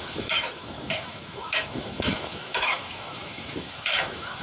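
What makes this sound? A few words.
frying pan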